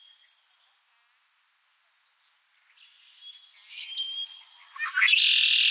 Redwing Blackbird - Miner's Marsh
A close-up field-recording of a red-winged blackbird in Miner's Marsh, Kentville, Nova Scotia. This file has been more heavily post-processed in iZotope RX than I typically do but there was a conversation nearby that spoiled the take. That said, the birdsong is very front and center and easy to extract if necessary.
Post cleanup in iZotope RX 7.